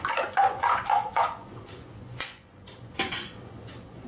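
A metal spoon beating batter in a stainless steel bowl, clinking against the bowl about four times a second, stopping about one and a half seconds in. A single sharp click and a brief scrape follow later.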